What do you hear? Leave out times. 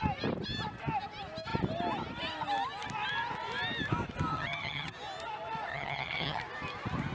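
Many high-pitched voices shouting and calling at once across a youth soccer field, spectators and players urging on play, with no clear words.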